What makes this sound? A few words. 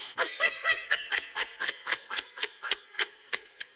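laughter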